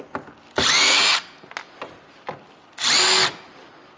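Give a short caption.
Cordless power driver backing Phillips-head screws out of a shipping crate lid.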